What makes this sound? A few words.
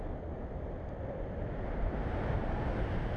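wind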